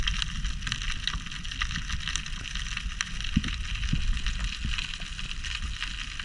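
Underwater ambience on a rocky seabed: a steady, fine crackle of tiny clicks over a low rumble of water moving, with a few slightly louder clicks.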